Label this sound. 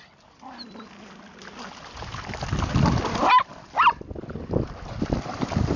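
dog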